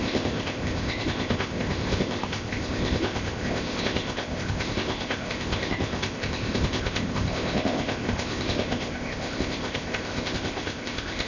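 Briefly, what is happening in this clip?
Empty coal hopper cars rolling past at steady speed: a continuous rumble of steel wheels on rail with repeated clickety-clack as the wheels cross rail joints.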